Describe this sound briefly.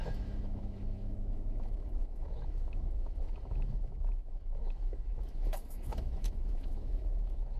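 Four-wheel-drive vehicle's engine running at low speed over a rough, wet dirt track, its note rising and falling, with frequent rattles and knocks from the body and suspension over the bumps.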